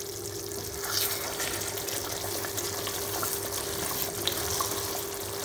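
A wooden spatula stirring thick chicken curry gravy in a non-stick pot: soft wet, sloshing scrapes with small clicks against the pan, starting about a second in, over a steady low hum.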